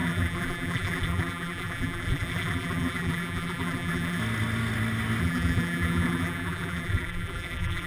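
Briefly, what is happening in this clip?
Ski-Doo snowmobile engine running at low speed.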